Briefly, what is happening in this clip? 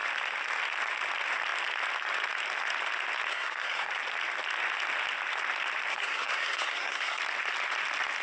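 Large cinema audience applauding steadily, a dense mass of clapping.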